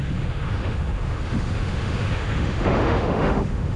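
Wind buffeting an action camera's microphone on a mountain bike descent, a steady low rumble mixed with tyre noise on the dirt trail, with a louder rush about three seconds in.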